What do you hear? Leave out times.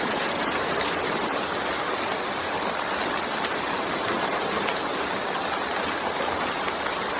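Steady rain falling, an even, unbroken hiss that holds at one level throughout.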